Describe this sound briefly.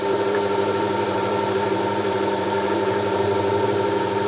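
Bench drill press motor running with a steady hum while a small bit drills holes into an aluminium heat sink, fed down slowly. A few short clicks and knocks stand out over the hum.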